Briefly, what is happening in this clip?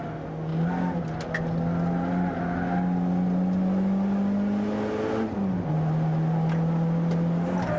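Renault Clio RS2's 2.0-litre four-cylinder engine heard from inside the cabin under hard driving on track.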